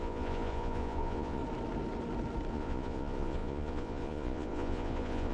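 Ariel Rider Grizzly e-bike running at a steady cruising speed on a wet road: a steady electric motor whine over tyre and road noise, with wind rumbling on the helmet microphone.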